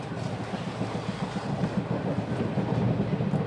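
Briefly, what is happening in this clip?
Indian passenger train heard from inside a carriage while running: a steady low rumble with a few faint clicks and rattles.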